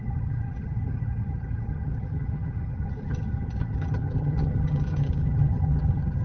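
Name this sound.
car horn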